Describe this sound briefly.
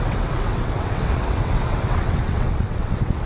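Steady loud rushing noise of wind buffeting the microphone over the roar of water at a dam spillway.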